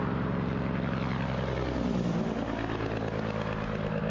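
Diesel semi truck driving along a highway with other traffic, its engine giving a deep steady drone; about halfway through the engine pitch drops as it passes.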